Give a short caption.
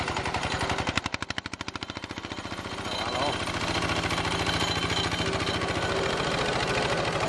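Single-cylinder diesel engine of a two-wheel walking tractor running steadily with a rapid, even chugging.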